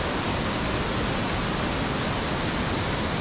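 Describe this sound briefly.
Whitewater of a mountain torrent cascading over boulders in a gorge: a loud, steady, unbroken rush of water.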